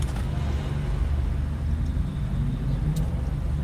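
Steady low hum of a car idling, heard inside the cabin, with a few faint clicks from something handled in the seat.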